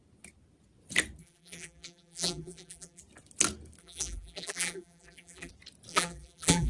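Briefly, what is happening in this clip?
Hands squeezing and kneading slime, giving wet, sticky clicks and pops as trapped air is pressed out.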